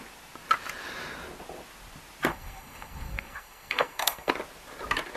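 Light clicks and knocks of a hard plastic Voltron lion toy being handled and set down on a tabletop, scattered and irregular, with several close together near the end.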